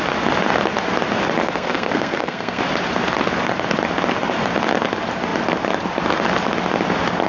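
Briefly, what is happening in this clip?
Heavy rain falling steadily, dense with many sharp, close drop hits.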